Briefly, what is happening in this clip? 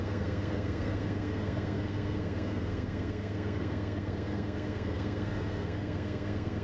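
Tecnam P92 Echo Super's Rotax 912 flat-four engine and propeller running steadily in flight, heard inside the cockpit: a loud, even drone with a strong low hum and a few steady higher tones.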